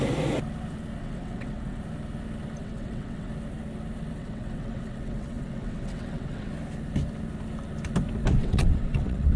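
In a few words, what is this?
gas burner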